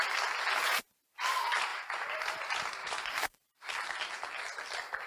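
Audience applauding. The sound cuts out to silence twice for a moment, about a second in and about three and a half seconds in, and the clapping dies away near the end.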